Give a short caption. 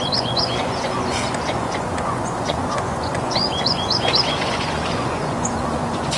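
A small songbird singing.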